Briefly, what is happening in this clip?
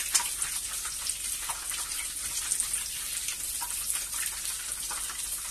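Hot oil sizzling steadily in a frying pan as food fries, with frequent small crackles and pops.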